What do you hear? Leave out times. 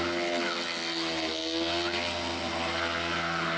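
DC spindle motor of a CNC router running while its 1/8-inch bit cuts pockets in aspen, held near 5,000 RPM by PWM speed control. A steady hum whose pitch wavers slightly.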